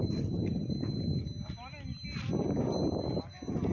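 Outdoor ambience on a phone's microphone: a low rumble with scattered knocks, indistinct voices, and a steady high-pitched whine. A short warbling animal call, like a bird, comes about halfway through.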